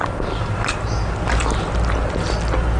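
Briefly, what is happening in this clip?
A person eating rice and curry by hand, close to the microphone.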